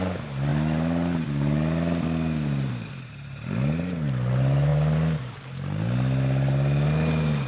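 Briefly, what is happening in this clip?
Off-road buggy engine revving up and down in repeated surges.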